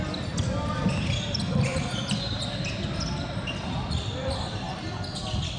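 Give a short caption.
A basketball being dribbled on a hardwood gym floor, bouncing repeatedly, with players' and spectators' voices echoing in the large hall.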